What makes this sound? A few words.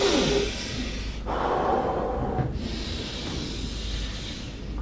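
breathing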